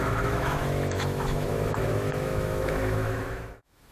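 Ursus C-360's four-cylinder diesel engine idling steadily, heard close up from under the tractor; the sound cuts off abruptly near the end.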